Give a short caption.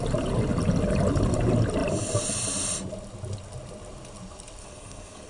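Underwater scuba breathing.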